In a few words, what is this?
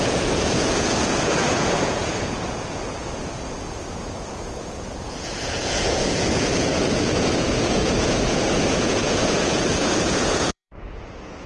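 ocean waves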